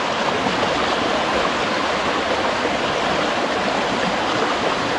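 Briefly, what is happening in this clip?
A shallow river rushing steadily over stones.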